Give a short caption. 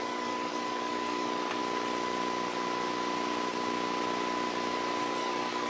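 Steady hiss with a constant high whine and a low hum, unchanging throughout: the background noise of an old videotape recording, with no other sound.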